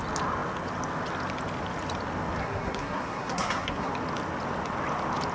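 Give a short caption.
Shallow lake water sloshing and trickling as a big common carp is held in the margin and released, stirred by the fish and the angler's hands, with a few light knocks scattered through it.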